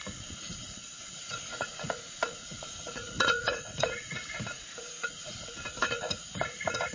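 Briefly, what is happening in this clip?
Seasoning frying in oil in a pan over a campfire: a steady sizzle with many small crackling pops.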